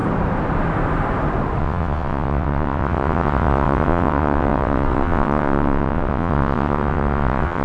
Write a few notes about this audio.
Quick recording underneath the bridge!